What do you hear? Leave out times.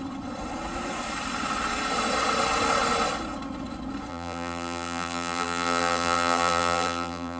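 Eureka PowerSpeed vacuum cleaner running loudly with a rushing airflow noise.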